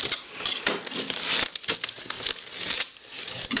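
Yellow padded plastic mailer crinkling and rustling as it is slit open with a utility knife and pulled about by hand, with irregular scratchy clicks of the blade and wrapping.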